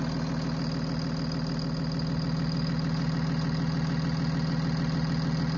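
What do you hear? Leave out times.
2011 Cummins ISB 6.7-litre inline-six turbodiesel idling steadily, heard close up with the hood open.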